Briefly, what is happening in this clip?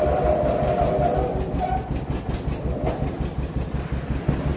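John Deere 720's two-cylinder diesel engine running with a steady, even low beat.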